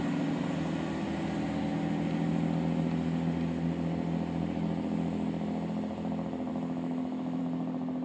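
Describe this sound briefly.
Diesel train engines running steadily as a GWR diesel train moves slowly along the platform.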